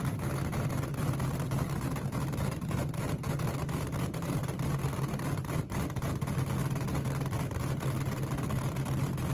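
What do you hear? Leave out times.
Supercharged V8 of a vintage front-engine dragster cackling at a steady, loud idle through open exhaust headers.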